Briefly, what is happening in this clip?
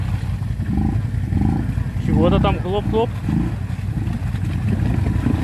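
An ATV engine runs under load as the quad pushes through deep muddy water and bogs down.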